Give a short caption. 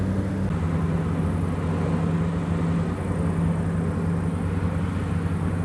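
Diamond DA40 light aircraft's piston engine and propeller droning steadily, heard inside the cockpit in flight.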